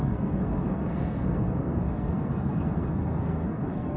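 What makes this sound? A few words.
footsteps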